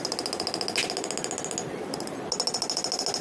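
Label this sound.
engraving tool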